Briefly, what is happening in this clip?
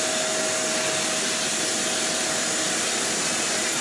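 Parkside PNTC 1500 C4 wet and dry vacuum cleaner running steadily at full power: a constant rush of air through the hose with a steady whine from the motor, as the nozzle sucks up debris from wooden decking.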